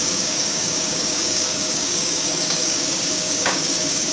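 Mushrooms and onions frying in oil in a pan, a steady sizzling hiss over a low steady hum. A light tap sounds about three and a half seconds in.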